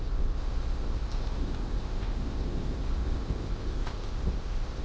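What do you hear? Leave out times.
Thunderstorm: steady rain with rolls of thunder.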